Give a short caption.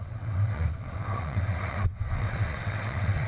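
Wind rumbling on a GoPro's microphone on the bow of an Ocean Kayak Frenzy sit-on-top kayak, with water rushing and splashing against the plastic hull in the surf and many short sharp knocks and slaps.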